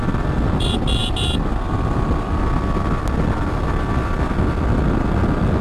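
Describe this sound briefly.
Motorcycle riding at speed, heard from on the bike: a steady rush of wind on the microphone over the running engine.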